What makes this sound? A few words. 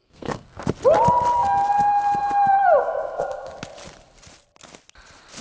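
footsteps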